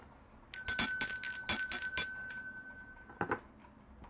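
A small bell rung about nine times in quick succession, its high tones ringing on between strikes, then two more quick rings near the end.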